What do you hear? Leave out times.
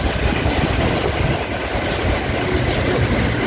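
Rough sea waves washing against the shore.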